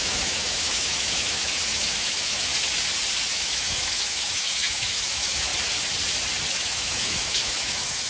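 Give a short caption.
Steady heavy rain falling.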